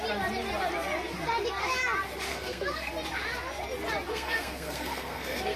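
Many children's voices chattering and calling out at once, overlapping without pause.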